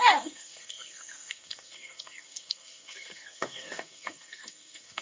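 Rural ambience of birds chirping with short downward chirps, light scattered clicks and a steady high hiss. A loud, short falling cry comes just after the start, and a quieter one comes a little past halfway.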